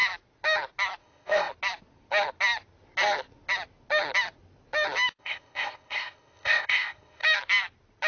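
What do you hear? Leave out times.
A flock of taiga bean geese honking in flight.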